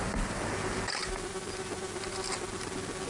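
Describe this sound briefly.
A steady buzzing hum.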